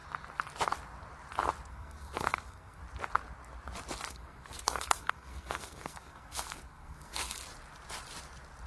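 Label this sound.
footsteps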